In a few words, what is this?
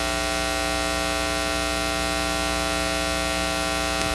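mains hum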